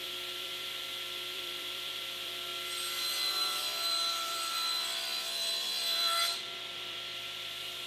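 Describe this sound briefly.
Table saw running with its blade spinning freely, a steady whine.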